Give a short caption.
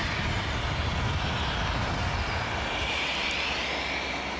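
Steam locomotive hauling a train away along the line.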